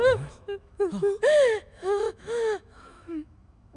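A woman's distressed vocalising: several short high-pitched cries that fall in pitch, mixed with breathy gasps, dying down to quieter sounds near the end.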